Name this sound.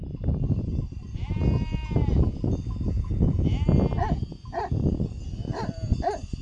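sheep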